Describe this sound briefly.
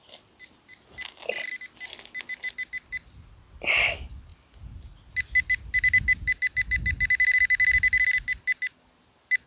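Metal detecting pinpointer beeping at one high pitch while searching the soil for a target. It gives scattered short beeps.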